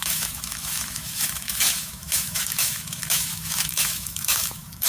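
Lumps of dry, crumbly earth being broken apart by hand: a series of crunches and cracks about two a second, the sharpest near the end.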